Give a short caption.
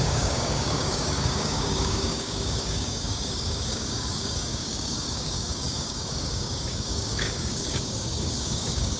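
Wind buffeting a phone microphone outdoors, a steady low rumble, under a steady high hiss.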